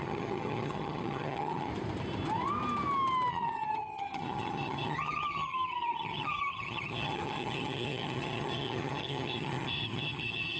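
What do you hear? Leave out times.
A stream of motorcycles riding past one after another, their engines running and revving.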